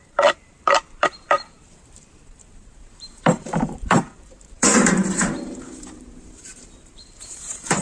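Hand food preparation for a bulgur salad: a run of regular strokes, about two a second, that stops under one and a half seconds in. A few separate knocks follow, then a louder clatter about four and a half seconds in that rings out briefly, and one more knock near the end.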